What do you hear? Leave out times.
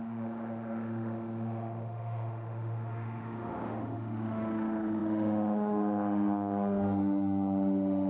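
Crop-duster airplane flying low overhead, its propeller engine droning louder as it approaches.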